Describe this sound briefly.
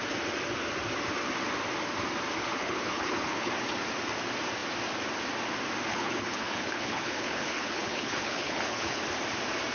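Heavy rain pouring down in a storm, a steady dense hiss.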